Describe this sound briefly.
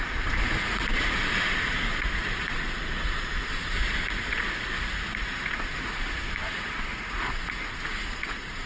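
Whitewater rapids rushing steadily around an inflatable raft.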